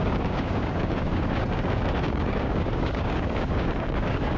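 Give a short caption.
Tow boat under way across a lake: outboard motor droning under heavy wind noise on the microphone.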